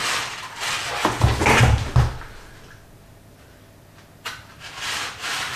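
A plastic windscreen sun-strip sheet being handled and cut on a worktop: rustling, then a few dull knocks just under one and a half seconds in. After a pause comes a single sharp click.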